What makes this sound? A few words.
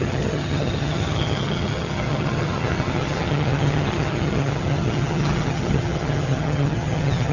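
pigeon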